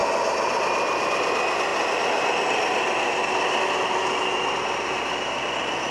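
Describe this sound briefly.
A passenger train rolling away.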